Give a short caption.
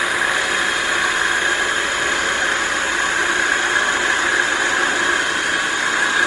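Wood lathe running while a skew chisel makes a planing cut along the spinning spindle, taking off fine curled shavings: a steady hissing whir.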